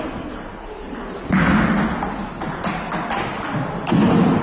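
Table tennis ball being played in a rally: quick light ticks of the ball on bats and table about three a second, starting about one and a half seconds in, with two louder sharp knocks, at the start of the rally and near the end, that ring out in the hall.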